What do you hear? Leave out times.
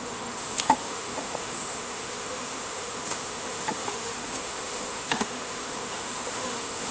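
Honeybees humming steadily around a wooden Langstroth hive, with a handful of light wooden knocks and clicks as the entrance reducer is worked at the hive entrance.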